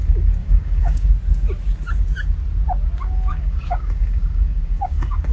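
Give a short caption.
Soft short chirps and squeaky peeps from a white francolin (teetar), scattered irregularly, some with short rising-and-falling glides, over a steady low rumble.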